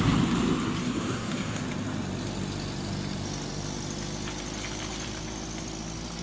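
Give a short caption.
A Series IIA Land Rover driving past and away.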